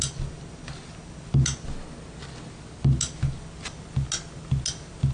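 About ten faint, irregularly spaced sharp clicks with soft knocks, the sound of small plastic parts being handled: a smart light socket and a light bulb.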